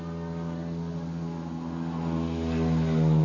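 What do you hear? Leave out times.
A propeller aircraft passes overhead.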